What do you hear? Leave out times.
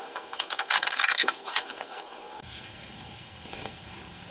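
Plastic parts of a Matchbox Park-N-Play Garage playset handled and knocked together.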